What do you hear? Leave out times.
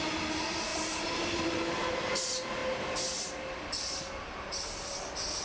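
A DB Regio double-deck push-pull train with a Class 146 electric locomotive pushing at the rear runs past close by: a steady rumble of wheels on rail with a faint electric whine that rises in pitch.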